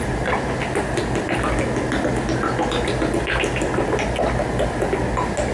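Drinking from a large thin-walled plastic water bottle: faint, irregular clicks and crackles from the plastic as it flexes in the hand.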